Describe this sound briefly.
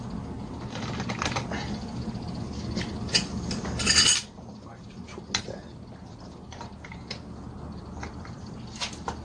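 Hand tools and metal fittings clicking and clinking in scattered sharp knocks as a pressure gauge is worked loose from an air compressor's pressure switch block held in a vise.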